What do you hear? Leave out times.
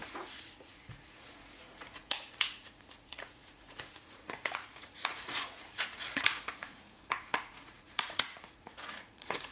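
A clear plastic pen bag and its cardboard header card are crinkled and handled as the pack is opened. The crackles are irregular and sharp.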